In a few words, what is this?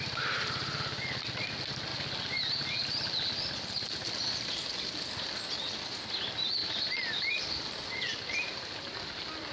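engine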